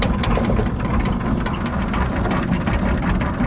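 Anchor windlass hauling in anchor chain, starting suddenly just after the start: a steady machine hum with a rapid run of clanking clicks as the chain links feed over the gypsy.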